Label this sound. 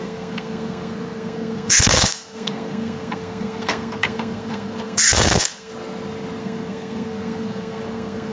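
welder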